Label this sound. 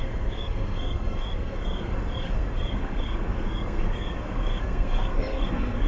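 cricket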